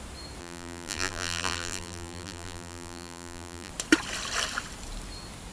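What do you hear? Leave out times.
Balls of heavily wetted groundbait thrown one after another into a river, each landing with a sharp plop and a short splash.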